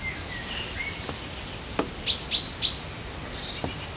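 A small bird chirping outdoors: three quick high chirps a little past the middle, with fainter calls earlier. A single sharp click about halfway through.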